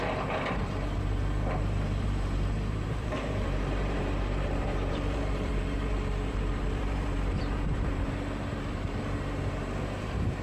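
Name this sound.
excavator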